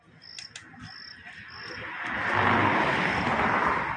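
Noise of a passing vehicle, swelling over a couple of seconds and fading toward the end, with short high insect chirps repeating in the background.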